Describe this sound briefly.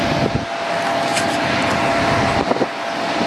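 Airbus A330-900's two Rolls-Royce Trent 7000 turbofans at climb thrust, heard from the ground as the airliner climbs away after takeoff: a dense jet rumble that rises and dips unevenly, with one steady pitched tone held in it.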